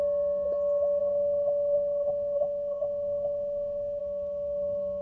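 Hand-held metal singing bowl ringing after a mallet strike: one clear steady tone with a regular wavering about three times a second that dies away, with a light second strike about half a second in.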